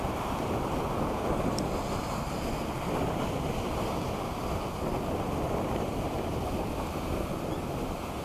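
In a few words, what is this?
wind noise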